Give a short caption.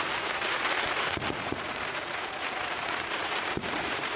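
Fireworks display: aerial shells bursting with many sharp bangs over a dense, continuous crackling from the bursting stars.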